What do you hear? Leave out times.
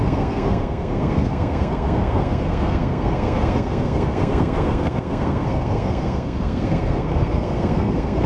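Wind buffeting a GoPro Hero3+ microphone while skiing fast down a groomed run, with skis running over the snow.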